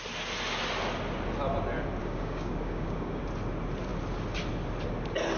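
A man coughing and retching over a trash can, the loudest heave about five seconds in. A steady rushing background noise runs underneath.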